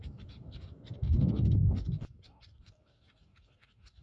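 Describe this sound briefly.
Birds chirping in a dense, rapid chatter.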